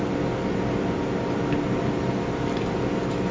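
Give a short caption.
Steady mechanical hum made of several constant low tones, unchanging throughout, with a couple of faint clicks.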